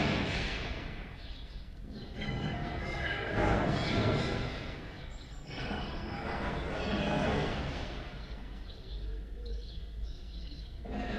Berlin Bürknerstr., backyard window - backyard ambience /w deconstruction
backyard ambience, sound of debris falling down, construction works
(raspberry pi zero, IQAudio zero, Primo EM172 AB)